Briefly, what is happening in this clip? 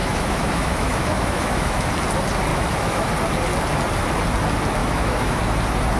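Heavy rain pouring steadily onto a wet street and pavement, with traffic moving on the flooded road.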